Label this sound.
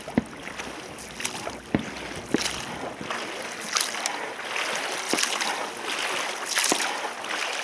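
fireworks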